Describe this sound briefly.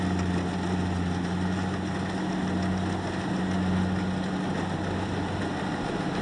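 Kubota combine harvester's diesel engine running steadily under a constant mechanical drone, its low hum wavering slightly.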